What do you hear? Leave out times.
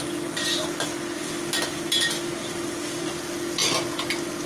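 Carrot and cucumber strips sizzling in a hot oiled wok while a metal spatula stirs and tosses them, scraping and clinking against the pan.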